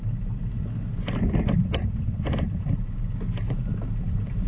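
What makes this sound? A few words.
outboard motor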